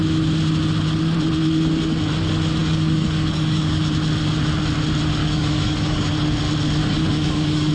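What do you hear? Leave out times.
Race car engine running at a steady, unchanging pitch for the whole stretch, with an even rush of noise over it.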